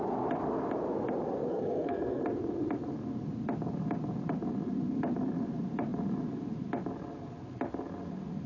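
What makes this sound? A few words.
noise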